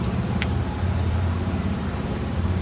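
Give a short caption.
Steady low mechanical drone, like running machinery or an idling engine, holding the same pitch throughout.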